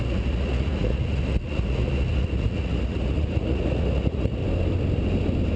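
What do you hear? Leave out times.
1981 Yamaha XS650's parallel-twin engine pulling as the motorcycle accelerates.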